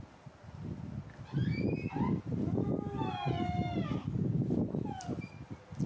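Baby macaques giving high-pitched squealing calls: a few short ones about one and a half seconds in, a longer wavering one around three seconds, and a short falling one near the end. Scuffling and bumps from the monkeys moving about run under the calls.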